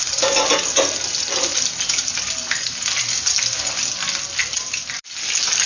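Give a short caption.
Batter-coated Bombay duck (loitta) fish fillets frying in hot oil in a pan.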